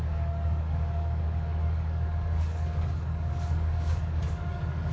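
Scania N94UD double-decker bus running under way, heard from inside the rear of the passenger saloon: a steady low engine drone with a faint steady whine over it. A few brief hissy sounds come in the second half.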